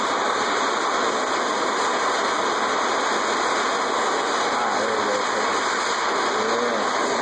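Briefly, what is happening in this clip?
Handheld gas torch flame hissing steadily as it heats an aluminum snow shovel blade to brazing temperature for an aluminum brazing rod.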